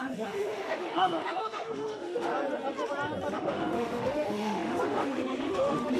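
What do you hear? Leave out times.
Crowd chatter: many people talking at once in overlapping conversations.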